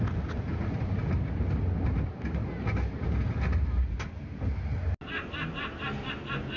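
Small steel roller coaster train rolling along its track into the station, with a steady low rumble and scattered clacks from the wheels. About five seconds in it cuts off suddenly, and the recorded laughter of a laughing sailor automaton starts, a quick run of repeated laughs.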